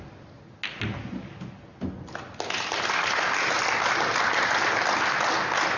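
Sharp clicks of snooker balls striking each other and a couple of knocks as a red is potted, then audience applause swelling from about two and a half seconds in and dying away near the end.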